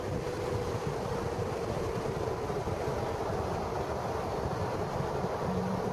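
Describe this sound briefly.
Twin-turbo 572 cubic inch big-block V8 of a 1969 Camaro.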